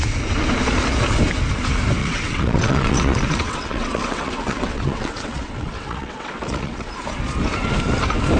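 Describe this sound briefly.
Wind buffeting the microphone of a mountain biker's camera while riding a trail.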